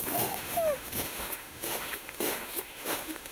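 Footsteps walking on a gravel trail, a series of soft irregular crunches.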